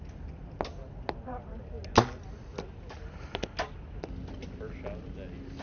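Bows being shot on an archery practice range: a scatter of short, sharp thwacks of bow shots and arrows striking target bags, the loudest about two seconds in.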